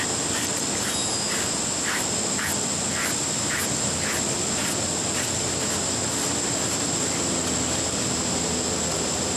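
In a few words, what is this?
dog brush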